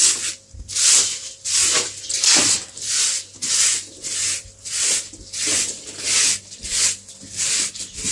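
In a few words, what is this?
broom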